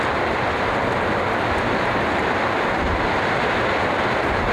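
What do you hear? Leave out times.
Strong wind blowing in a steady rush, with low rumbling buffets on the microphone.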